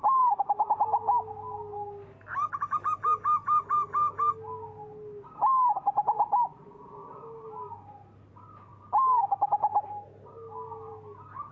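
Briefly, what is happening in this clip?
Zebra doves (perkutut) cooing.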